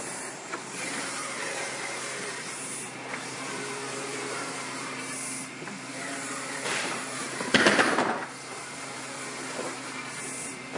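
Wide-format inkjet printer running as it prints a vinyl banner: a steady machine hum and fan noise, with a hissing swish that comes back about every two and a half seconds and a louder rushing burst about eight seconds in.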